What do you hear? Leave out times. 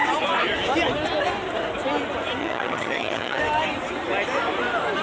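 Road traffic passing along a city avenue, with onlookers chattering through the first part.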